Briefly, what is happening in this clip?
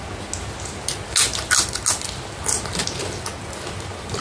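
Close-up chewing of crunchy food.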